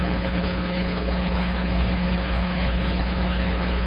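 Steady electrical mains hum with a faint hiss underneath, unchanging throughout.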